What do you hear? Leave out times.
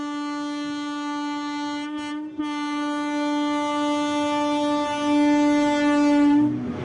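Indian Railways electric locomotive's air horn sounding in long, steady blasts with short breaks, about five in all, growing louder as the express approaches.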